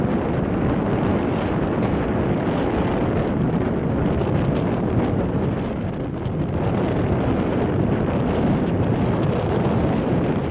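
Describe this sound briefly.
Strong wind of about 10 to 11 m/s buffeting the camera microphone.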